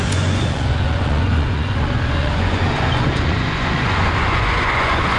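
Honda XRV750 Africa Twin's V-twin engine running at low speed in town traffic, mixed with the diesel of a tanker truck close ahead and alongside. The low engine drone eases off about halfway, leaving road and traffic noise.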